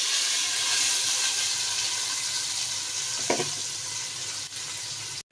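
Ingredients poured into hot oil in a large aluminium cooking pot, sizzling loudly at once and slowly dying down.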